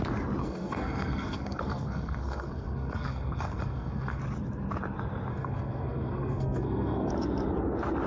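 Footsteps and scuffing on a steep grassy, rocky mountain trail: a few irregular scrapes and clicks, more in the first half, over a steady low background hum.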